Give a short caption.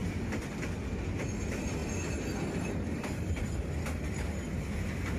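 A freight train's goods wagons rolling past at close range: a steady, loud rumble of steel wheels on rail, with the wheels clacking over the rail joints.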